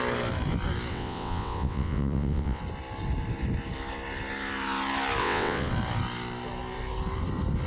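Control-line stunt model airplane's engine running at full power, its pitch dropping sharply each time the plane sweeps past on its circle, about once every five seconds.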